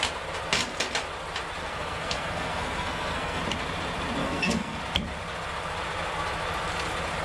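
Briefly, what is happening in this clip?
Semi truck's diesel engine running steadily.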